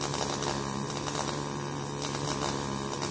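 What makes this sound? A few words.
welding arc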